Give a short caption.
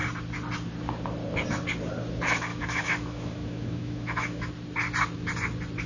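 Sharpie felt-tip marker writing on a pad of sticky notes: short scratchy strokes in quick runs with brief pauses. A faint steady low hum runs underneath.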